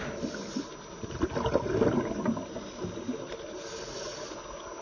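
A diver's breathing gear heard underwater: two hissing breaths about three and a half seconds apart, with bubbling and crackling between them.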